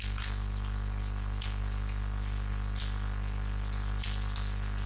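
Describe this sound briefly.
Steady low electrical hum from the recording chain, with a few faint scattered clicks.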